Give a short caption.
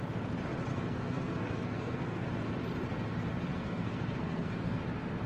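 High-hood EMD GP38-2 diesel locomotive running at speed with its freight train, a steady mix of engine drone and wheel-on-rail noise.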